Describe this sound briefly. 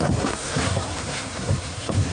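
A handful of light, irregularly spaced knocks and shuffling as a person climbs through the rear door into the back seats of an SUV.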